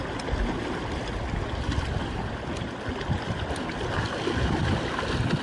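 Small sea waves lapping and splashing against a rocky shore, with wind rumbling on the microphone.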